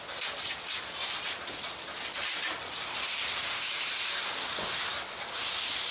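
Puppies' claws clicking and scratching on a wooden floor as they scuffle and play, a string of faint irregular ticks.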